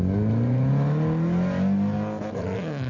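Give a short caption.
Nissan 240SX with an SR20 four-cylinder engine launching hard from a standing start.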